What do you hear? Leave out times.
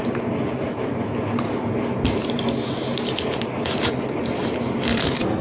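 Adhesive vinyl stencil and clear transfer tape being peeled and smoothed down with gloved fingers: scattered soft crinkling, tearing and rubbing over a faint steady hum.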